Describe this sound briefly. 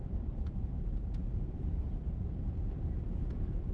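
Steady low rumble of an Airbus A350-900 taxiing, heard from inside the cabin: its Rolls-Royce Trent XWB engines at taxi power and the wheels rolling over the taxiway, with a few faint ticks.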